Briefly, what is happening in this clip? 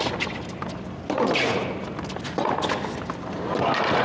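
Tennis balls struck by rackets in a baseline rally on a hard court.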